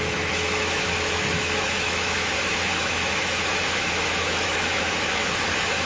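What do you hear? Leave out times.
Skid steer engine running while its hydraulic rotary gutter broom sweeps, a loud, steady noise.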